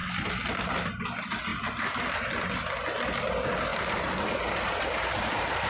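HO scale brass model steam locomotive and freight cars rolling past, a steady rhythmic mechanical clatter that grows a little louder as the train nears, with one sharp click about half a second in.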